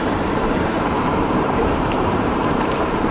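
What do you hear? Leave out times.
Steady wind noise on the microphone.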